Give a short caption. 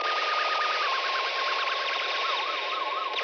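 Low-fi noise soundscape: a dense steady hiss with a single whistling tone on top.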